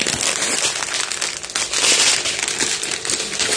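Small plastic bags of diamond-painting rhinestones crinkling as they are handled, a dense run of short crackles.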